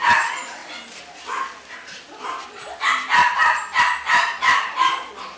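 Dogs barking in short, sharp barks: two near the start, then a quick run of about seven barks, roughly three a second, in the second half.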